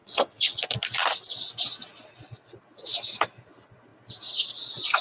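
Paper rustling in short bursts with a few sharp clicks, as the pages of a printed booklet are handled and turned.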